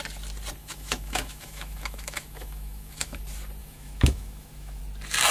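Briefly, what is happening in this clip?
Brown adhesive tape being handled on a table.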